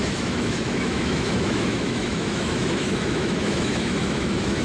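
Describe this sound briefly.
Covered hopper cars of a sand train rolling past, a steady wheel-on-rail noise that holds even throughout.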